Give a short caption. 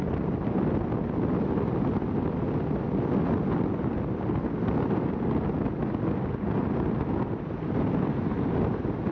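Strong monsoon storm wind buffeting the microphone of a camera mounted on the outside of a car: a steady, loud low rumble of wind noise.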